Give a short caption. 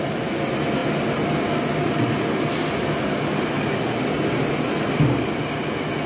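Corn mill running: a loud, steady mechanical drone from the milling and sifting machinery as ground corn grits pour down its chutes.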